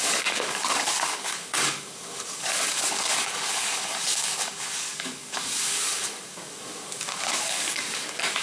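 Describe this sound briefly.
Newspaper sheets rustling and crinkling as the sections are handled and gathered into a pile, in several spells.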